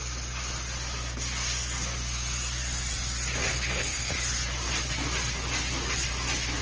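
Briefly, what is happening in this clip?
Spray foam gun spraying 2-pound closed-cell polyurethane foam: a steady hiss of the foam leaving the nozzle, with a steady low hum underneath.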